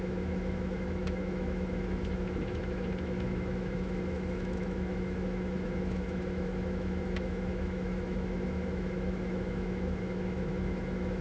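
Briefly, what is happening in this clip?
Steady low hum of room tone.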